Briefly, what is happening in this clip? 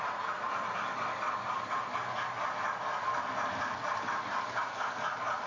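Several model trains running together on a model railway layout: the steady whirr of their electric motors and gears, with a rapid rhythmic clicking of wheels over the track.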